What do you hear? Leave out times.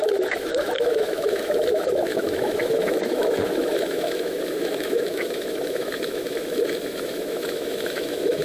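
Underwater ambience picked up through an action camera's waterproof housing: a steady, muffled rushing with scattered sharp clicks and knocks.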